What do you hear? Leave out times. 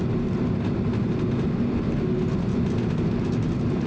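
Cabin noise inside a Boeing 767-300 taxiing on the ground: a steady engine drone with a low, even hum under it.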